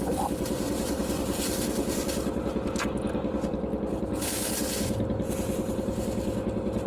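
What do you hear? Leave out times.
An engine running steadily with an even, rapid pulsing beat.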